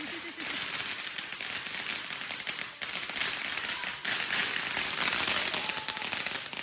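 Firecrackers going off in a long rapid run: a dense, continuous crackle of pops, with a brief break about three seconds in.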